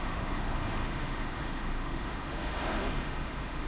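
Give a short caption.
A car engine idling steadily in slow traffic, with other vehicles passing close alongside.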